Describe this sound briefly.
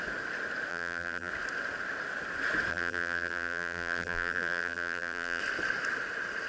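River rapids rushing and splashing against a kayak's hull and deck.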